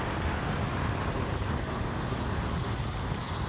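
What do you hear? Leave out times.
Steady road traffic noise with a low rumble.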